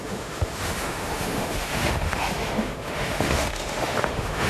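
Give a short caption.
Rustling of clothing and bodies shifting on a padded treatment table while a patient is positioned face up with his arms crossed, with a few faint knocks.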